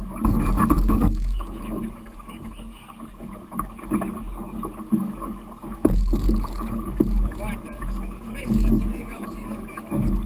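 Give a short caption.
Aluminium canoe hull being walked through a shallow, rocky river: the metal hull scrapes and knocks on stones, with shallow water running around it. The noise swells and fades unevenly, with scattered sharp knocks.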